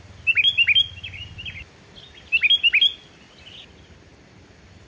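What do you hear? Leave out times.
Sooty-headed bulbul singing in short bursts of bubbly, chattering phrases.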